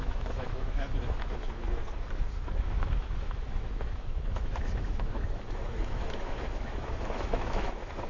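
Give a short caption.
Pickup truck driving on a rough dirt road.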